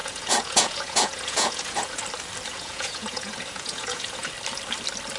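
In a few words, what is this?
hedgehog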